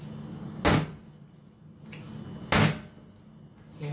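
Ball of yeasted bread dough slapped down hard onto a silicone mat during slap-and-fold kneading: two loud slaps about two seconds apart, with soft dough-handling noise between them.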